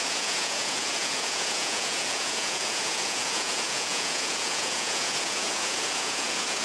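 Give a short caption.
Rushing water of a shallow river spilling over small waterfalls and rocky cascades, a steady, unbroken rush.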